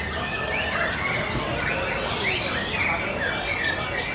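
White-rumped shamas (murai batu) singing: a dense, unbroken run of overlapping whistles, chirps and quick rising and falling notes from several birds at once.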